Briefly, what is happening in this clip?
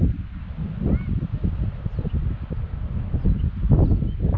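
Footsteps of someone walking, an uneven series of steps, with wind rumbling on the microphone throughout.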